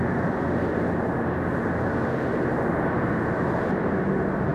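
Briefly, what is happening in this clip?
Dark ambient drone: a steady, muffled wash of rumbling noise with low sustained tones that fade in and out.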